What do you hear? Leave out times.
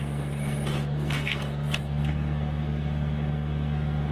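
Branson compact tractor's diesel engine running steadily under load, its note shifting a couple of times.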